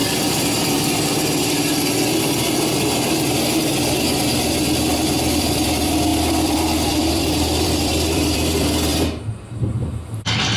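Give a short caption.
Piston aircraft engine running steadily with a mechanical rattle.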